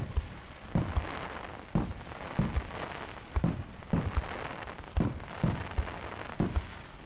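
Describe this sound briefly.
Fireworks display.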